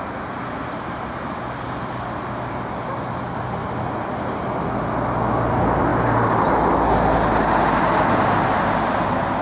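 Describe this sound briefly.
Road traffic.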